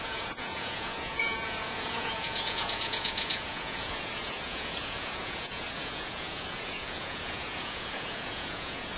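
Outdoor nature ambience: a steady hiss with a sharp, very high chirp about half a second in and again near six seconds, and a quick trill of about ten rapid pulses around three seconds in.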